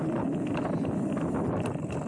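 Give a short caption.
Mountain bike rolling along a dirt trail: steady tyre and wind noise on the microphone, with frequent small clicks and rattles from the bike.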